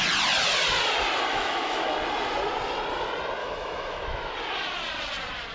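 Kingtech K45G4+ model jet turbine of an RC jet making a low fast pass: a loud rushing jet whine that sweeps past and drops in pitch right at the start, then fades slowly as the jet flies away. Gusts of wind rumble on the microphone underneath.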